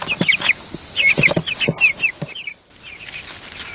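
Young meat chicks peeping with many short, high chirps, while several knocks and thumps sound in the first half as they are tipped out of a plastic transport barrel.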